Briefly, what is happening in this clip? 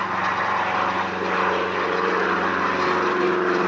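JetCat 200 model jet turbine powering a BVM Ultra Bandit RC jet in flight.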